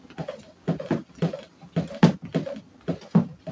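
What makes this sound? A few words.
stirring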